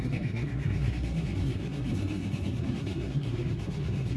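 Yellow crayon scrubbing rapidly back and forth on paper laid on a table, colouring in an area with quick, even strokes.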